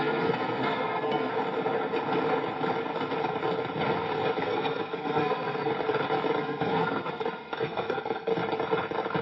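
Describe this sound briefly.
Continuous loud roar of a massive fireworks depot explosion, heavy and noisy.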